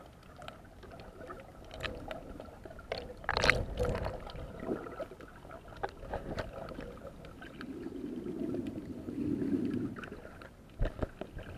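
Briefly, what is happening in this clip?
Muffled underwater sound picked up by a camera in a waterproof housing.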